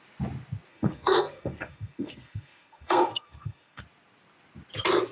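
Three steel-tip darts striking a bristle dartboard one after another, about two seconds apart: three short, sharp thuds.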